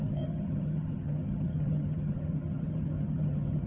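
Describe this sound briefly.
ThyssenKrupp elevator car travelling, a steady low rumble and hum.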